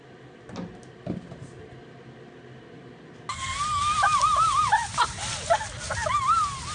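Two soft taps against near quiet, then, about three seconds in, a loud dry rustle of leaves as a small dog bounds through a leaf pile. High, wavering chirps rise and fall over the rustling.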